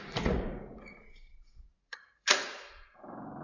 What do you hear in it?
Sound effects > Objects / House appliances
Attic door opening and closing 1
Our attic door (made of metal) opening and closing
attic, closing, door, doors, lock, opening